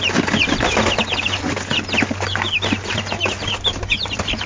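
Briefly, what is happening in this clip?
A pen of young chicks peeping continuously, many short, high, falling peeps overlapping one another, with a few sharp knocks in between.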